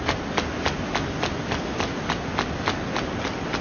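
Quick, even tapping, about four taps a second, in time with the legs flapping up and down in butterfly pose on a yoga mat.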